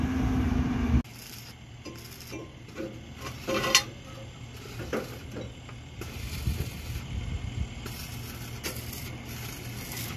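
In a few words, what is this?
excavator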